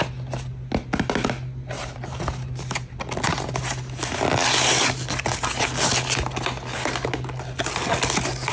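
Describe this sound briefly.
Hands tearing open and crinkling toy packaging, in irregular bursts of rustling with several sharp rips.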